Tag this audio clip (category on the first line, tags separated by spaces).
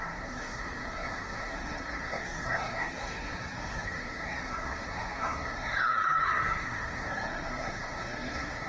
Soundscapes > Nature
modified-soundscape data-to-sound raspberry-pi natural-soundscape soundscape weather-data phenological-recording sound-installation Dendrophone nature field-recording artistic-intervention alice-holt-forest